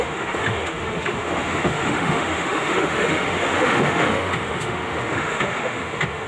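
Steady outdoor background hiss with a few faint light knocks.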